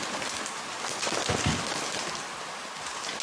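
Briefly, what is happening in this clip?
Cats' paws pattering and scrabbling on a wooden floor as they jump at a string cat toy.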